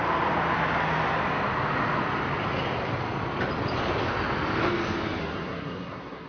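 Steady rushing background noise that fades out near the end.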